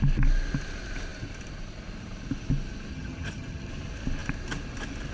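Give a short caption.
BMW R1150GS motorcycle riding slowly over a rocky dirt track: a low engine rumble and wind, crossed by frequent sharp knocks and rattles as the bike jolts over loose stones.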